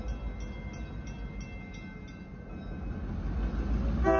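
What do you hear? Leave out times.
Grade-crossing bell ringing steadily while EMD diesel locomotives rumble closer, growing louder.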